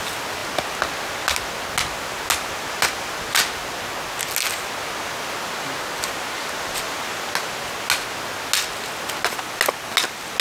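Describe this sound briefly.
Wood being chopped.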